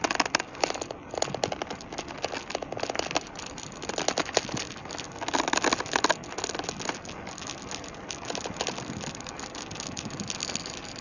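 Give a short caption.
Irregular crackling and rattling from a phone camera mounted on a bicycle's loose handlebars, jolted as the bike rides over a rough paved road.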